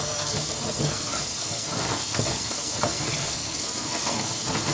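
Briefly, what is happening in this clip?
Kitchen tap running steadily into a sink, with splashing as hands work baby-bottle parts down into a basin of hot water to soak.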